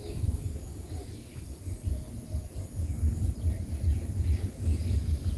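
Outdoor country ambience: wind rumbling irregularly on the microphone, with a faint steady high-pitched insect drone and a few faint bird chirps.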